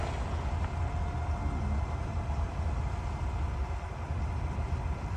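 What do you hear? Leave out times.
2021 Ford Bronco crawling slowly along a dirt trail: a steady low engine rumble at low revs, with the tires rolling over loose dirt.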